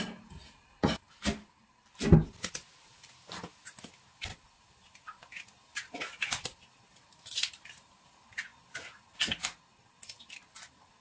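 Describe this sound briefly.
A cleaver chopping rolled noodle dough on a wooden board in quick strokes.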